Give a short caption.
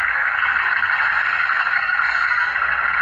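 A LokSound Select sound decoder in an HO-scale model GE U25B plays a diesel locomotive prime mover through the model's small speaker, being manually notched up to higher throttle.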